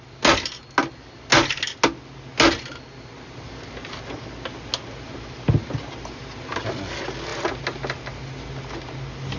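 Five sharp blows on a Kenmore canister vacuum cleaner's plastic canister, close together over about two seconds. About five and a half seconds in comes one more thud, followed by light handling clatter.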